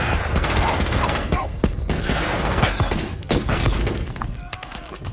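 Dense gunfire: many rifle and machine-gun shots cracking in quick succession over a constant low rumble of battle, with a few brief shouts in between.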